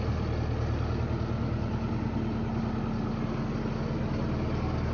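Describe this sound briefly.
Sonalika Tiger tractor's diesel engine running steadily as the tractor is driven slowly, a low engine note with small shifts in pitch.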